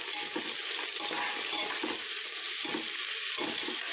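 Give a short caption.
Sliced onions sizzling in hot oil in a pressure cooker, stirred with a spatula that scrapes the pot in repeated short strokes over a steady frying hiss.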